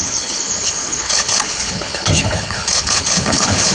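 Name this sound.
zoom motor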